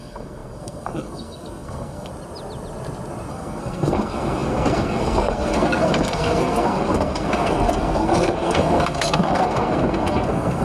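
Peter Witt streetcar #2894 rolling down the track and passing directly overhead: a rumble of steel wheels on rail that swells from about four seconds in and stays loud as the car goes over, with sharp clicks and knocks from the wheels and trucks.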